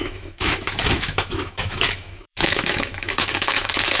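Foil Doritos 3D Crunch chip bag crinkling as it is handled, in two stretches with a brief break about halfway.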